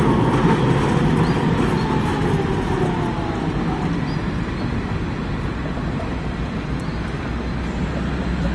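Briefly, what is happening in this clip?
Eurotram low-floor electric trams running on street track: wheels rolling on the rails, with the traction motor's whine falling in pitch as one tram slows.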